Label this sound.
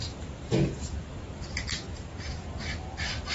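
handling noise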